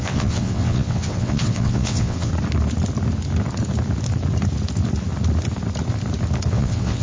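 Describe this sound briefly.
Wood fire burning in a fireplace: scattered sharp crackles and pops over a steady low rumble of flame.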